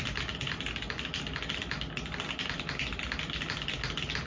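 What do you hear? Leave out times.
Continuous fast typing on a Jalter aluminium top-mount mechanical keyboard fitted with Cherry MX Hyperglide Black linear switches: a dense stream of key strokes, broken by a few short pauses.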